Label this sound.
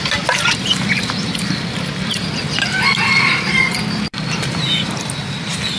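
chicken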